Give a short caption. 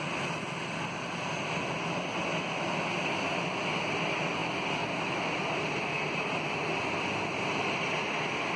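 Steady rushing noise of airliner jet engines at taxi power, a Boeing 787-8 among them, with no rise in thrust.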